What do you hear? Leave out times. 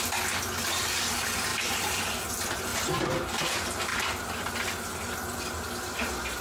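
Kitchen tap water splashing into a sink in spurts while cuttlefish are cleaned under it, with scattered knocks and clatters.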